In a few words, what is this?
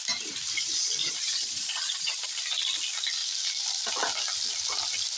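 frying potatoes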